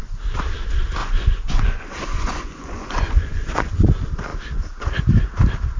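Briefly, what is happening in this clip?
Footsteps of a person walking on a snow-covered path.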